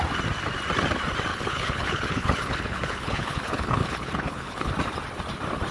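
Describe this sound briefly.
Wind rumbling on the microphone over a Toyota Tacoma pickup driving on dirt.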